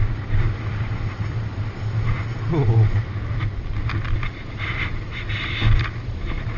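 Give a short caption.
Snowboard riding down through deep powder snow: a low rushing rumble of the board in the snow and air buffeting the helmet-mounted camera's microphone.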